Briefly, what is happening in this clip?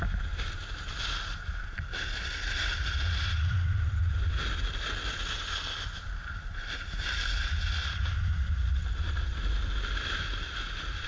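Wind rushing over a selfie-stick action camera's microphone as a snowboard slides and scrapes down a groomed ski slope.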